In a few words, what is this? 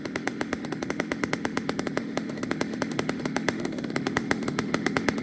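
chainsaw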